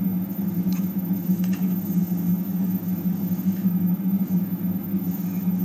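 A few faint light ticks and rustles of a beading needle and thread being worked through small glass beads, over a steady low hum.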